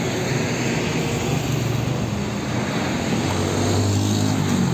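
Road traffic with a Hino tanker truck driving past: a steady diesel engine hum and tyre noise that swells about four seconds in as the truck comes alongside.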